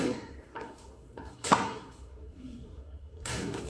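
A solid glass crystal block being handled and set down on a hard surface: one sharp knock a little before halfway, with lighter taps around a second in and near the end.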